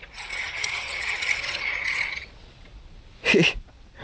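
Fishing reel being cranked for about two seconds, a steady rasping whirr as a hooked fish is wound in. Near the end comes a short, loud voice sound.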